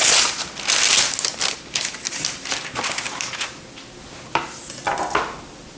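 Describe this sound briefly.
Sheet of parchment paper crinkling and rustling as it is spread and smoothed flat on a metal baking sheet.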